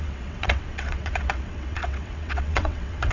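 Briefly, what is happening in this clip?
Computer keyboard typing.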